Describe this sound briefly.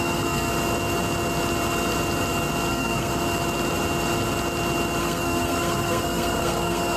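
Aircraft engine drone heard from inside the cabin: a loud, even noise with several steady humming tones.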